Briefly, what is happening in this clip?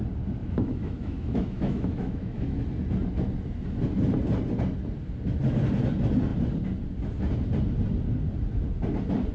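Electric commuter train running, heard from inside the driver's cab: a steady low rumble and hum of the running gear with occasional clicks from the wheels.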